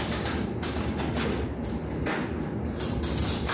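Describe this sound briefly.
Fork tines pricking raw pizza dough rounds on a stainless steel table.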